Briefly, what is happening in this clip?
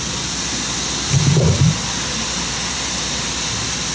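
Steady outdoor background noise, like street traffic.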